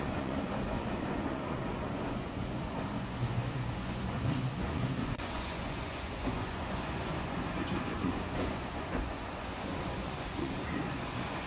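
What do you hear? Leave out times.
Keihan Electric Railway commuter train running on the line, heard from inside the passenger car.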